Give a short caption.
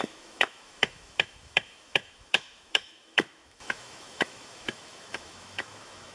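Hatchet chopping a piece of wood held upright on a chopping block, roughing out a carving blank.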